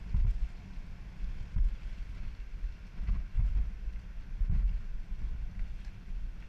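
Mountain bike riding fast down a rough dirt and rock trail: wind rumbling on the microphone, with the bike rattling and knocking hard over bumps several times.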